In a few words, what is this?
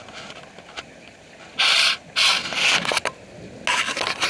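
handling noise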